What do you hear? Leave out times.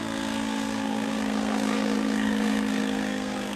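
Engine and propeller of a Seagull Gipsy Moth radio-controlled scale model biplane in flight, with a steady note.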